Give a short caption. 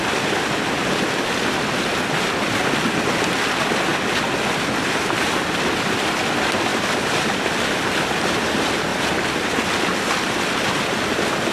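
Hooked rainbow trout thrashing at the water's surface, a steady rush of splashing water.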